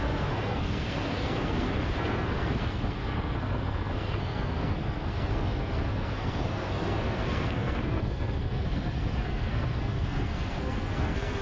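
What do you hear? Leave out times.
Boat running across open water: wind buffeting the microphone over a steady low rumble of engine and hull on the water.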